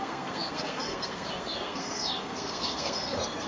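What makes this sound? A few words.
bird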